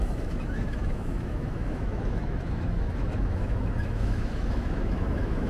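Steady low rumble of road traffic with wind noise on the microphone.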